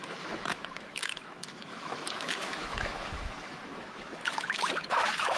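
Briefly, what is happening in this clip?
Shallow seawater sloshing and splashing as a cooked mud crab is pulled apart and rinsed by hand, with irregular sharp clicks and cracks of the shell.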